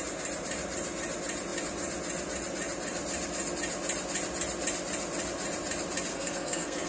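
Laser engraving machine running at the start of a job, its head moving over plywood: a steady mechanical hum with a high hiss.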